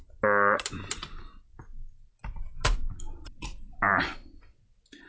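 Scattered light clicks and knocks of a laptop motherboard and its plastic chassis being handled as the board is lifted out, with two short wordless vocal sounds, one about half a second in and one past the middle.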